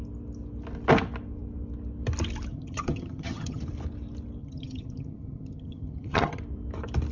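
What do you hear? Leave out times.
A hand swishes and squeezes sliced bitter melon in a plastic tub of water, making irregular splashes and drips, with a few sharper, louder splashes. A steady low hum runs underneath.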